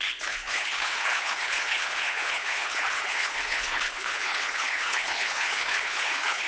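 Audience applause: many people clapping together, starting almost at once and holding steady, then thinning out to scattered individual claps near the end.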